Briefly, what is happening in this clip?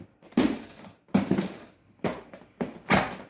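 Red hard-shell suitcase flexing under heeled leather boots as someone stands and shifts their weight on it to crush it: an irregular run of knocks and thuds from the shell and heels, with creaking and crackling in between.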